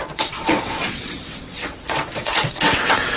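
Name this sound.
handling noise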